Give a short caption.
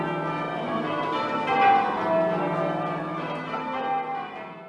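Change ringing on the priory's twelve-bell ring of full-circle tower bells.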